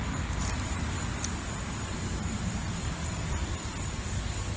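Steady low outdoor rumble with a thin, steady high hum over it, and a couple of faint snips from small scissors cutting herb stems, the clearest about a second in.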